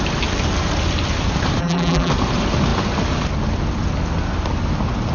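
Rain falling on a wet city street: a steady hiss with a low rumble underneath. The higher part of the hiss drops away about three seconds in.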